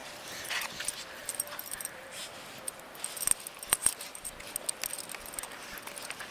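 Metal tags on two puggles' collars jangling in quick, irregular clicks and tinkles as the dogs bound through deep snow. The jangling is loudest about three and a half seconds in.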